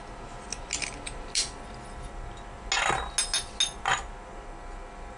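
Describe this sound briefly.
Irregular sharp metallic clicks and clinks of stainless-steel espresso filter baskets being handled and swapped in a portafilter, with a few louder knocks as the parts are set down.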